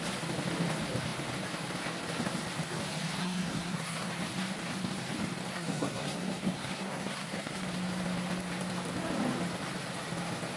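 Thick sweet-and-sour sauce boiling in a pan: a steady bubbling hiss, with a faint low hum underneath.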